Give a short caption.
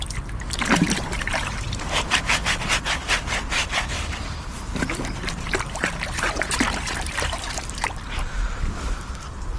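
Splashing and swishing as a muddy metal find is rinsed by hand in canal water.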